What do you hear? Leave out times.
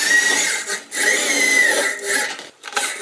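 Corded electric hand drill running in repeated bursts, its motor whine wavering in pitch as the bit bores through a motorbike tire into the metal barrel. A few light taps come before it.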